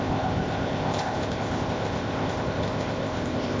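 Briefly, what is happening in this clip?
New York City subway car running on the track, heard from inside the car: a steady rumble of wheels and running gear.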